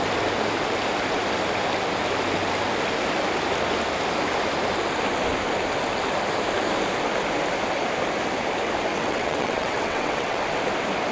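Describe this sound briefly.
Fast-flowing creek rushing over rocks and a small drop, a steady, even rush of water.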